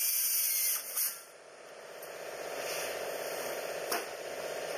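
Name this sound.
air tool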